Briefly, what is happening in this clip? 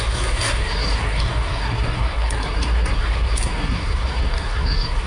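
Steady low background rumble with a few faint, light clicks scattered through it.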